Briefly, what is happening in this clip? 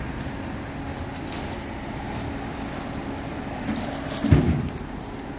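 Steady low hum of an idling car engine.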